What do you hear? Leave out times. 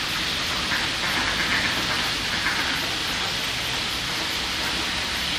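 Steady, even hiss of water.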